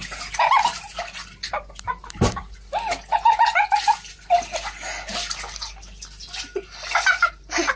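Young children squealing and giggling in high voices as they play, in short bursts, with one dull thump about two seconds in.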